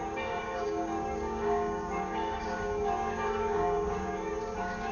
Montignac, Rue Du Calvaire, bees and bells
Montignac, France, 25 August 2008